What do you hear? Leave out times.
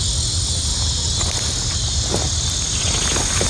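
Steady, high-pitched chorus of crickets or other insects chirring without a break.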